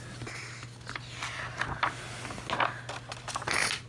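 Page of a picture book being turned by hand: soft paper rustling with a few light clicks and flaps, loudest near the end.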